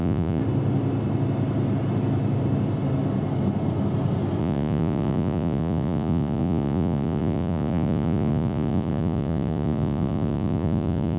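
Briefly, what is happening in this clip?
Mercedes-Benz OM457hLA 12-litre inline-six turbodiesel of an O345 Conecto G articulated bus running with a steady drone.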